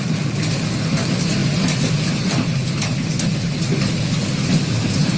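Heavy hailstorm: a steady loud rush of falling hail and wind, with scattered sharp ticks of hailstones striking.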